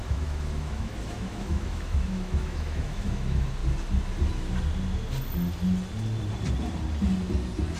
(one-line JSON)
{"title": "Perchel Sur, Málaga, Málaga, Espanja - Asking the way, walking around", "date": "2007-12-23 17:01:00", "description": "Walking to the bus station in a peaceful area.", "latitude": "36.71", "longitude": "-4.43", "altitude": "11", "timezone": "Europe/Madrid"}